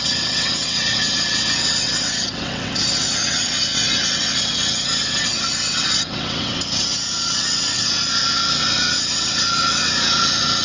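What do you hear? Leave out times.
Corded angle grinder grinding steel square tubing, a steady high whine and rasp of the disc on the metal.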